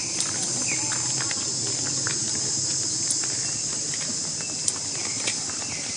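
Steady high-pitched insect chorus, with a few short chirps and scattered light clicks.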